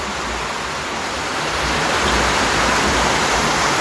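A steady hiss of background noise, growing a little louder about halfway through.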